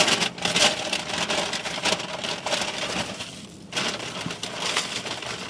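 Aluminium foil burrito wrapper crinkling and rustling as it is handled and unwrapped, a dense run of quick crackles with a brief lull a little past halfway.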